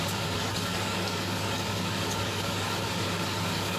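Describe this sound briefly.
A steady, unchanging low machine hum, with a few faint clicks over it.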